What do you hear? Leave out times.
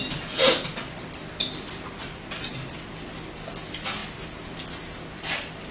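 Eating sounds: a fork clinking and scraping on a plate, with chewing and mouth noises, as a run of irregular short clicks and crackles.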